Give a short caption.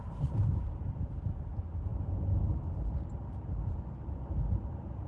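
Car driving along a road, heard from inside the cabin.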